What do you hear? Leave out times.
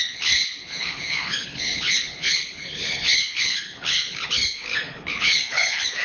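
Severe macaw squawking: a long, rapid run of short, harsh calls with only brief pauses.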